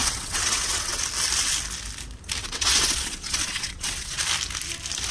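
Thin plastic disposable piping bag crinkling as it is handled, with a sharper rustle about two and a half seconds in.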